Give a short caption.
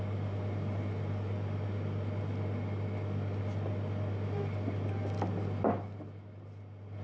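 Steady low machine hum in a room.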